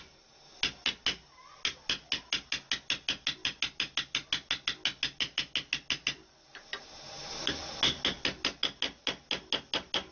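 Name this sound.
hammer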